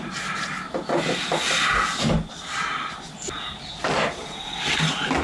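Packaging and parts being handled: scattered light knocks and rustling, the sharpest knock about four seconds in.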